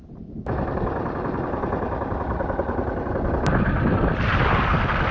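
Fishing boat's engine running steadily under heavy wind and sea noise, cutting in abruptly about half a second in after a quieter stretch of faint taps. A sharp click about three and a half seconds in, and more hiss near the end.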